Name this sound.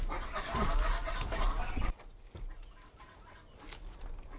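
chicken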